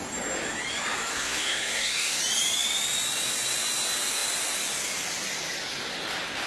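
450-size electric RC helicopter spooling up: its motor whine climbs steadily over about two seconds, holds at speed over the rush of the spinning rotor, then fades near the end. A run-up to check whether the main blades track.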